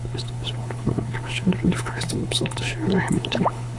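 A man's voice murmuring quietly, too low for the transcript to catch: the priest's private prayer said while water is poured into the wine in the chalice. A steady low hum runs underneath.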